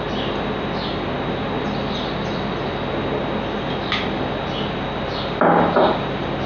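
Steel ladle knocking twice against a steel kadai near the end, with brief ringing, after a single small click about four seconds in, over a steady low hiss.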